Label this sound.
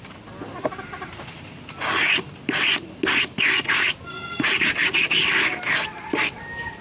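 rooster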